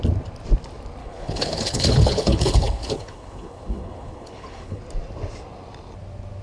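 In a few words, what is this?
water splashing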